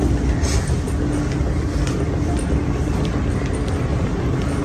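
Suitcase wheels rolling with a steady low rumble along the terminal floor, over a steady low hum, with a few faint ticks.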